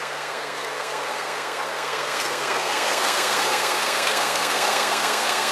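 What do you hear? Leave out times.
Pontoon boat's motor running steadily under way, a low even hum under the rush and splash of water along the pontoons and in the wake.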